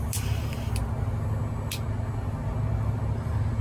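A lighter being flicked three times, the first strike followed by a brief hiss, as it is held over a small metal pipe. A steady low rumble runs underneath.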